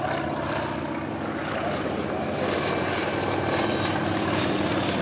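Radial engine and propeller of a low-flying PZL agricultural aircraft, running steadily at flying power. The level dips slightly about a second in, then rises again.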